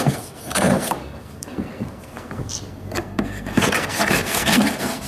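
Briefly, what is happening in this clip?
A kitchen knife sawing and scraping through packing tape and cardboard along a box seam, in a run of irregular strokes.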